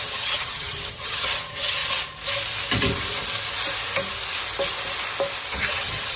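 Sliced beef sizzling in oil in a hot wok, stirred and tossed with a wooden spatula.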